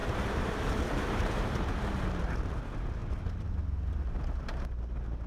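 Wind rushing over an open-top Toyota MR2 and buffeting the onboard camera microphone, with the engine running underneath. Both ease off about two and a half seconds in as the car slows after the run.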